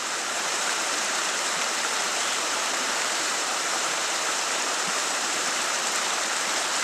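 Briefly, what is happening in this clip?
A rocky stream rushing and splashing.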